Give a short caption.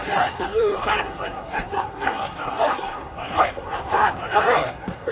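Voices shouting and calling out across a blind football pitch, with scattered sharp knocks of the ball being played.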